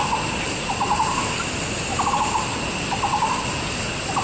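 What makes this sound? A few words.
owl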